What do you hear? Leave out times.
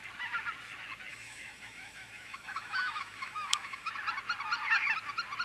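A flock of wild geese calling continuously, many overlapping honks at once.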